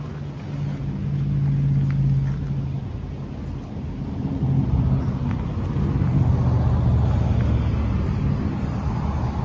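Porsche 944 Turbo's turbocharged four-cylinder engine running, heard at the tailpipe as a low steady drone. It swells louder twice.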